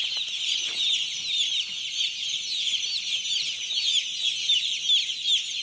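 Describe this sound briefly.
Hundreds of young chicks peeping all at once: a dense, continuous chorus of short, high, falling peeps.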